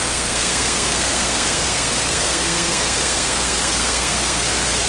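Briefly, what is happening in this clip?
Loud, steady static hiss like white noise.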